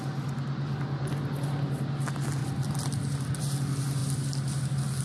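Dry grass rustling and crackling as it is handled and packed into the walls of a duck-hunting blind, over a steady low rumble.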